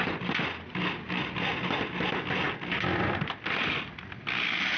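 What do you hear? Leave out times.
Corded electric drill driving tek screws through corrugated galvanized roofing sheet, with a rapid, irregular run of sharp clicking and rattling.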